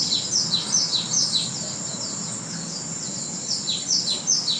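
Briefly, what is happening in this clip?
Recorded birdsong from a cat-entertainment video playing on a TV.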